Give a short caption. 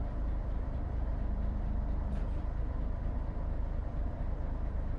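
Büssing DE 74 double-decker bus's underfloor Büssing U10 diesel engine running with a steady hum.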